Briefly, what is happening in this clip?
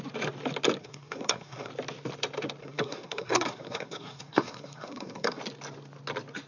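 Irregular clicks and rustling from hands working the wiring and pipework inside an open boiler, with clothing brushing the phone, over a steady low hum.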